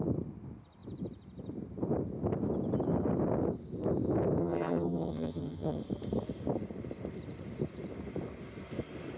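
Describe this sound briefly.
Electric light-rail tram passing close by, with its wheels running on the rails and a steady high electric whine that slowly fades.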